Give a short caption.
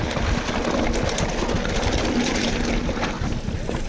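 Mountain bike descending a rough, rocky trail, heard through a handlebar-mounted camera: a constant rumble of the tyres with rapid rattling and knocking of the bike over rocks and roots, and wind rushing on the microphone.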